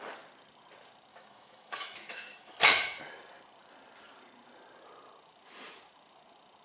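A few light metallic clicks, then one sharp metallic clank that rings briefly, a little under three seconds in.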